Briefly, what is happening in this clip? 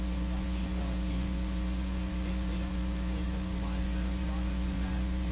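Steady low electrical mains hum with faint hiss, nothing else sounding.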